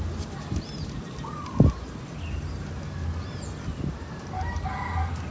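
Sparse, quiet bird calls: a short whistled note with a sharp knock about one and a half seconds in, a few faint high chirps, and near the end a longer call of several stacked tones.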